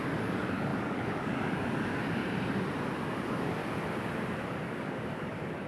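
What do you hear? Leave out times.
Water pouring over a dam's concrete spillway.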